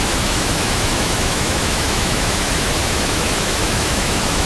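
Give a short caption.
Steady, unbroken pink noise: an even hiss at a constant level, with no changes or events.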